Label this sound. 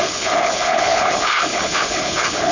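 airbrush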